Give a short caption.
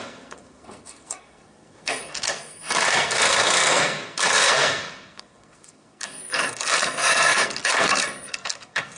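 Cordless brushless impact wrench (Metabo HPT) hammering bolts tight.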